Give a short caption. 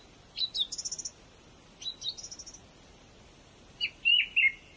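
Small birds chirping and trilling in short, scattered phrases.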